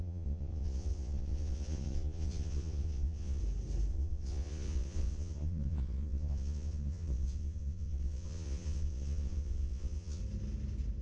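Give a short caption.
A ship's engines and machinery running with a steady, heavy rumble and a low hum, with a hiss above it that swells and fades.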